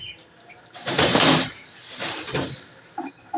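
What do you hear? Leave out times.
Rustling and handling noises with a few short, soft squeaks from Chihuahua puppies.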